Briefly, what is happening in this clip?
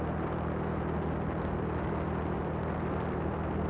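Motorcycle engine running steadily at road speed, a low hum under heavy rushing wind and road noise on the microphone.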